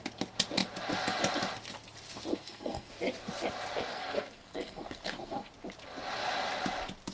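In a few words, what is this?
pig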